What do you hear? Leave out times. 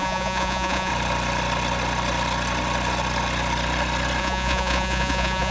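Small propane-fuelled engine fitted with a GEET fuel processor, idling steadily at an even speed.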